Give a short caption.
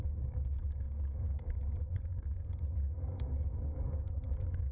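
Heavy wind and road rumble on a bike-mounted action camera while riding, with scattered clicks and rattles from the bike.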